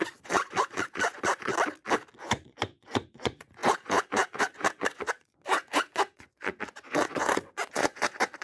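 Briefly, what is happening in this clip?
Rubber balloon being squeezed and rubbed in the hands: a fast, dense run of squeaks and crackles.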